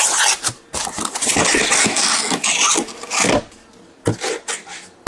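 Cardboard case flaps opened and boxed card packs slid out against the cardboard, rubbing and scraping, then hobby boxes set down on the table with two knocks near the end, the second the loudest.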